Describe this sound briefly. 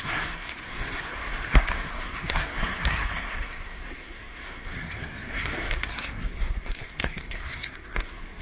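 Skis swishing through deep powder snow, the hiss swelling and easing in surges, with wind rumbling on the microphone.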